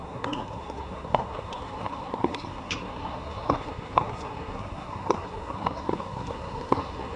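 Tennis balls being struck and bouncing on hard courts: a dozen or so short, sharp pops at irregular intervals, some with a brief ringing tone, over a steady low outdoor hum.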